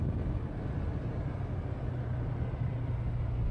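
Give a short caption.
A vehicle being driven.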